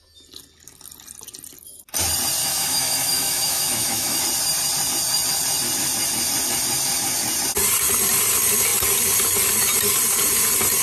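A KitchenAid stand mixer's motor switches on about two seconds in and runs steadily, its flat beater mixing flour, oil and water into a dough. A little past halfway it gets louder, with a few sharp knocks as the beater works the dough.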